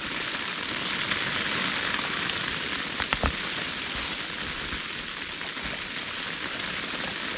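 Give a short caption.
Snowstorm: a steady hiss of falling snow pattering on the canvas tent, with a few sharp ticks.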